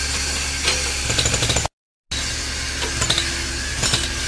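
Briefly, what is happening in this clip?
Mini excavator's diesel engine running steadily, with scattered metallic clinks and knocks from the lifting chains and bucket on a cracked concrete pile head.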